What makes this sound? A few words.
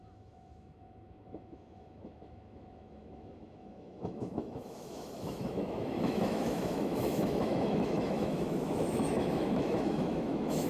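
diesel train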